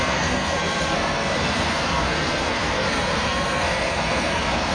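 Airliner cabin noise: the steady, even rush of the engines and the airflow past the fuselage, heard from inside the cabin.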